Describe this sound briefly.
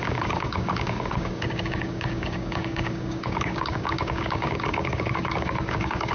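Typing on an Abko AR87 mechanical keyboard fitted with fully lubricated Aliaz silent tactile switches: a quiet, fast run of soft keystrokes.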